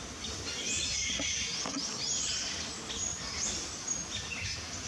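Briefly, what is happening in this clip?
Many small birds chirping and trilling over a faint steady outdoor hiss.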